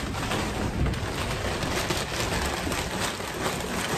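Packing paper crinkling and rustling as glassware is unwrapped by hand, a dense irregular crackle.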